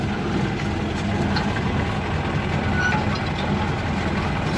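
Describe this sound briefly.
The engine of a truck-mounted borewell lifting rig running steadily as it hauls the pump's column pipe up out of the bore.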